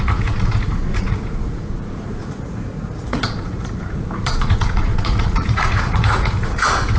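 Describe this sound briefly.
Typing on a laptop keyboard: irregular runs of light key clicks.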